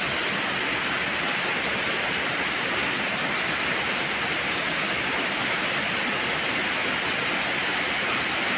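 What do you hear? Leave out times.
Heavy monsoon rain pouring steadily.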